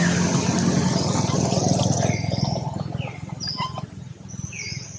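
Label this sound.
vehicle engine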